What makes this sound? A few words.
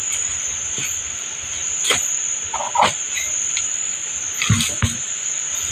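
insects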